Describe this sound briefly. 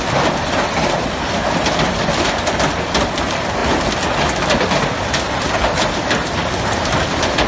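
Hailstones pelting down on cars and the ground: a loud, steady clatter of countless small impacts.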